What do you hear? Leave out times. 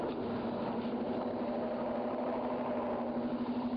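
Diesel engine of a New Flyer D40LFR transit bus running steadily, heard from inside the bus.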